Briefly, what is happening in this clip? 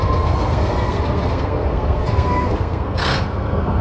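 Sotetsu 12000 series electric train departing a station: steady rumble and running noise in the car.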